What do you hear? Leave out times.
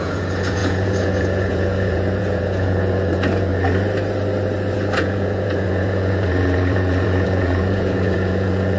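Diesel engines of a JCB backhoe loader and a Mahindra tractor running steadily while earth is dug and loaded.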